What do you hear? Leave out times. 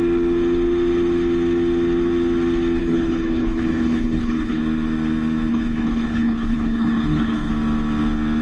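Sport motorcycle engine running at high, fairly steady revs under throttle, its pitch drifting slowly.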